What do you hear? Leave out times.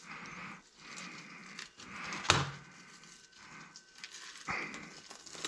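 Knife work on a yellow perch on a plastic cutting board: soft scraping and rustling strokes at irregular intervals, with a few sharp clicks of the blade or fish against the board.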